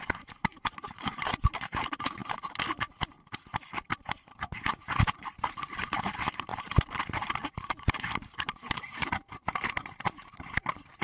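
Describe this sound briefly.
Constant rattling and knocking of a GoPro Hero2 in its waterproof housing, jostled on a running dog.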